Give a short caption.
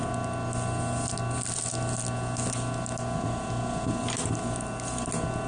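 Sewing machine doing free-motion embroidery in a hoop.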